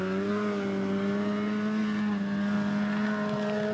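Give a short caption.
Small off-road vehicle's engine held at steady high revs climbing a hill.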